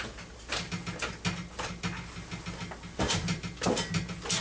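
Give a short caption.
Telephone cords and a corded phone being unplugged and handled: scattered clicks, knocks and rustling of plastic and cable over a steady low hum.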